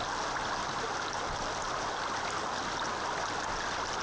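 Steady rushing noise at an even level, with faint scattered ticks.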